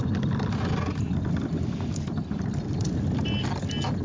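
Hard plastic wheels of a child's ride-on push car rolling over rough asphalt: a steady rattling rumble with scattered clicks. A few short, high chirps come in near the end.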